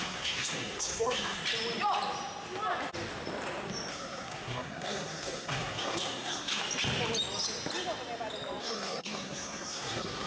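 Table tennis balls clicking off paddles and tables in rallies, an irregular patter of light knocks from several tables at once, over a steady hum of voices in a large gym.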